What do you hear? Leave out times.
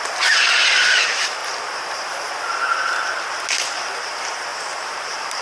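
Sharp taps of an Evzone guard's hobnailed tsarouhi shoes striking the marble pavement during the slow ceremonial march.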